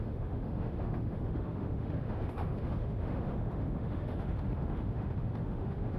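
Cruiser motorcycle's engine running steadily at road speed, with wind and road noise on the microphone.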